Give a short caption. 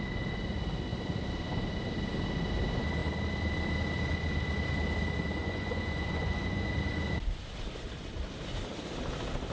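Helicopter cabin noise in flight: a loud, steady rumble with high, steady whines on top.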